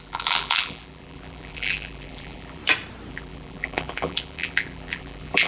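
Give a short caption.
Close-up eating of boiled crab: scattered sharp cracks and snaps of crab-leg shell being broken apart by hand, with chewing and mouth sounds between them.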